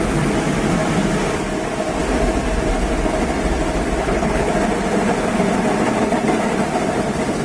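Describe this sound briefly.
Automatic gantry car wash machine working over the car, heard from inside the cabin: a steady rushing noise with a motor hum.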